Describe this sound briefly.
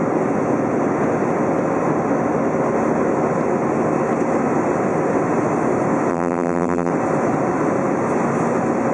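Steady cabin roar inside an Airbus A320 climbing after takeoff: its jet engines and the rushing airflow blend into one even, loud noise with a faint steady hum, unchanging throughout.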